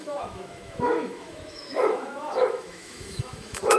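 A puppy making a few short whimpers and yips, about a second apart, with a sharp click near the end.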